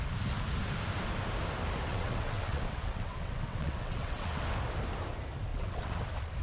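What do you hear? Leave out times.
Small waves breaking and washing up onto a sandy beach.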